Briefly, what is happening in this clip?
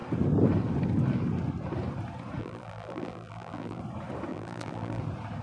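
Wind buffeting the microphone of a camera on a moving bicycle.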